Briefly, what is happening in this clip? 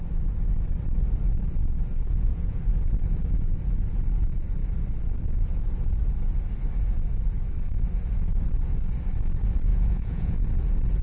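Steady, very loud low rumble of road and engine noise inside a moving Mercedes-Benz car's cabin at highway speed.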